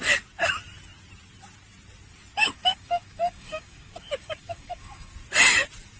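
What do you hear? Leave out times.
A person laughing in runs of quick ha-ha pulses, broken by a few loud breathy outbursts.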